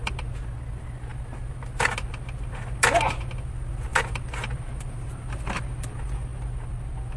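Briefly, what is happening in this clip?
Insulated electrical wires being fed by hand through flexible corrugated plastic conduit.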